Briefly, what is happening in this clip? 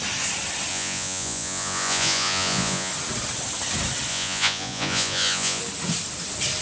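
Automatic high-frequency PVC welding line running.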